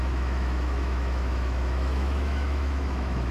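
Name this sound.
engine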